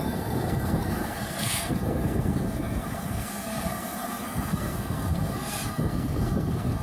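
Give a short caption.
Steam train running with a steady low rumble, and four short hisses spread through it.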